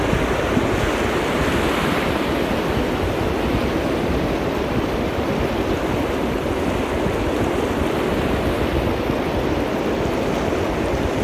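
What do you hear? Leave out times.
Small sea waves washing steadily onto a sand beach, with wind rumbling on the microphone.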